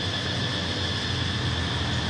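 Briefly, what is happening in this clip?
Steady outdoor background: a low rumble under a thin, high, unbroken whine, with no distinct events.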